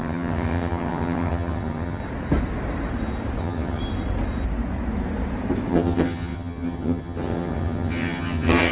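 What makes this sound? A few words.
metal frame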